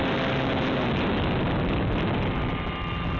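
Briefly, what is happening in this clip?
Model Sopwith Camel's engine and propeller heard from a camera on the plane, with steady wind rush over the microphone.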